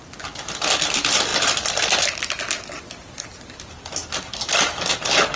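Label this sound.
plastic packaging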